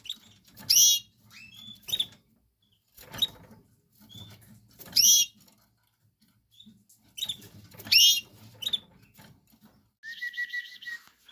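Canaries giving short, sharp call notes: a few loud downward-sweeping chirps a few seconds apart, clipped chirps between them and one briefly held whistle-like note near the end. Low dull rustles and bumps of movement fall between the calls.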